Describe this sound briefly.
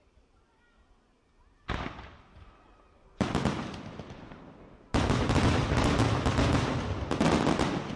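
Daytime fireworks display. After a quiet start come two single shell bursts.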